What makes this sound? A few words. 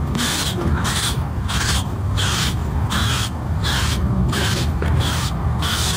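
grooming block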